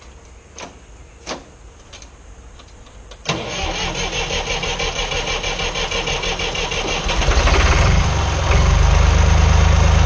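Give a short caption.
A few light clicks.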